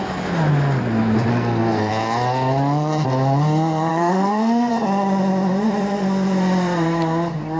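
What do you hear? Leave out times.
A small Renault rally car's four-cylinder engine at high revs on a gravel stage.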